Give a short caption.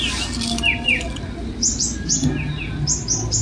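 Bird chirping.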